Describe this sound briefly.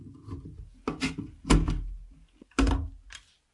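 Metal parts of an old filmstrip projector being fitted: the chrome lens barrel is pushed into the housing with several sharp metal knocks and clicks.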